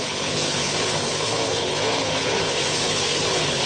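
Modified pulling tractor's supercharged engine running loud at full power under load, its pitch wavering up and down.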